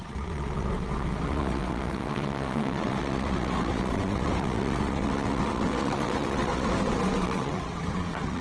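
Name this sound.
backhoe loader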